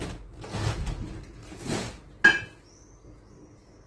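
Soft rustling kitchen handling sounds, then about two and a half seconds in a single sharp metallic clink that rings briefly: a utensil knocking against the metal cooking pot.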